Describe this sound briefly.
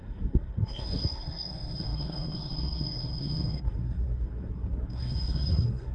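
RC rock crawler's electric motor whining high in four bursts with short pauses between.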